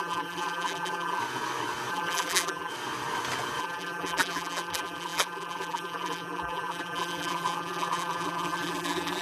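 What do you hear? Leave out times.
Electric stand mixer running at speed, whipping butter for buttercream.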